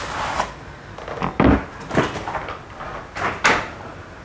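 Unboxing handling sounds: cardboard packaging and its heavy contents being moved about, with a few knocks and rustles and one solid thump about one and a half seconds in.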